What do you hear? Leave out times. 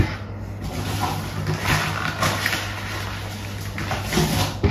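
A steady low hum under rustling and a few sharp knocks.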